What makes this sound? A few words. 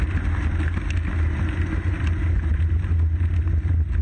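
wind noise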